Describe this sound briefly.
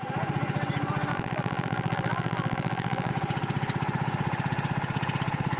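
Small boat engine running steadily, its note rising slightly over the stretch.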